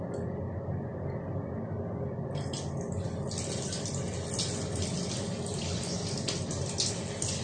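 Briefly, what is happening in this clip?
Water running from a tap into a washbasin, a steady splashing hiss.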